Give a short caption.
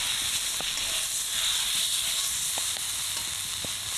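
A thick wagyu steak sizzling loudly in a hot iron frying pan, seared fat edge first to render out the beef fat.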